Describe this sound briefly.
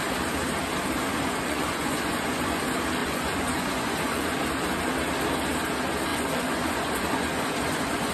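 Steady, even background noise with a low hum, unchanging throughout, with no distinct sounds standing out.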